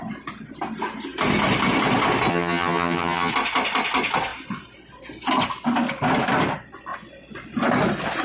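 Excavator-mounted hydraulic breaker hammering into concrete rubble: rapid chisel blows in three bursts, a long one starting about a second in and two shorter ones after, with pauses between. The excavator's engine runs underneath.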